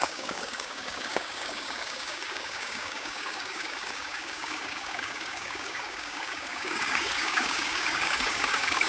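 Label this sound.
stream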